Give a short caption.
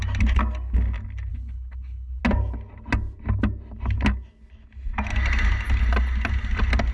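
Wind buffeting the microphone of a bike-mounted camera on a fast road descent, over tyre rumble on asphalt. The rumble is uneven.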